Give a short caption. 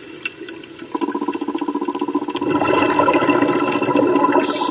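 Underwater water sounds.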